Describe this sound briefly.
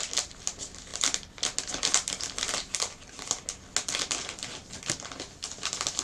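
Snack packaging crinkling as it is handled and opened.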